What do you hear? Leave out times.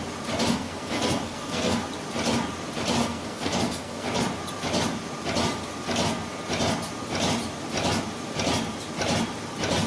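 Mineral jigging machine running.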